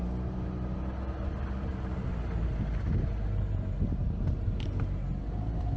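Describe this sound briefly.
ATV engine running steadily in low range as the quad pulls along a muddy bog track, its note rising and falling a little with the throttle.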